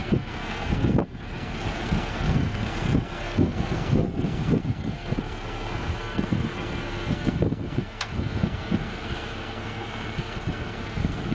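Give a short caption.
International DT466E inline-six diesel of a 2000 International 4900 truck running steadily, with irregular knocks and bumps throughout.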